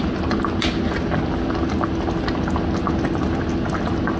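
Crumbled pecan and vegetable mixture simmering faintly in a stainless skillet, with scattered soft pops and one sharper click about a second in.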